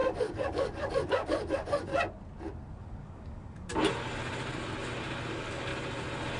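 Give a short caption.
Turning tool cutting a cocobolo pen blank spinning on a wood lathe.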